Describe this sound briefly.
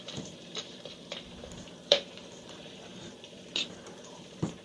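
Spoon stirring thick rava idli batter in a steel bowl as curd and salt are mixed in: faint wet squelching.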